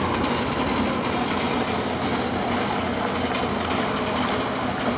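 Electric corn mill (molino de nixtamal) running steadily, grinding nixtamalized corn into masa with a continuous mechanical drone.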